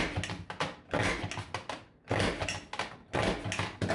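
Creative Memories Border Maker with the Woven Scallop punch cartridge being pressed down through cardstock, a sharp clunk about once a second, four times, with lighter clicks between them as the cartridge is moved along the track.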